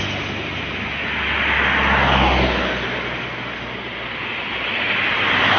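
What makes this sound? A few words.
truck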